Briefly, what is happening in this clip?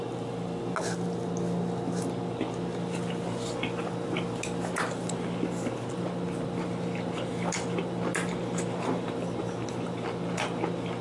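A person chewing a mouthful of vinegar-cured mackerel sashimi close to the microphone: scattered soft wet mouth smacks and clicks.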